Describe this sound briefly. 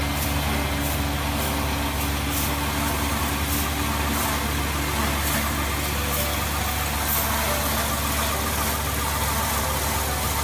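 Yanmar CA180P rice combine harvester running steadily while harvesting, its engine and threshing gear making an even drone. Irregular sharp ticks sound over the drone throughout.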